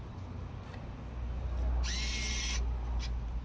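Vending machine bill acceptor motor whirring briefly, about one and a half seconds in, over a steady low hum.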